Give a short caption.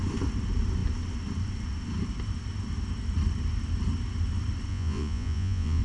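Nursing mother cat purring, a steady low rumble close to the microphone.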